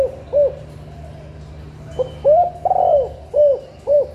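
Spotted dove cooing. Two short arched coos end one phrase. About two seconds in, a full phrase follows: a short note, a coo, a longer rougher coo, then two short coos.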